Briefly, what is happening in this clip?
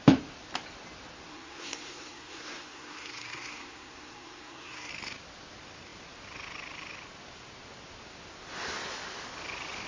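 Ragdoll cat purring in soft, recurring breaths.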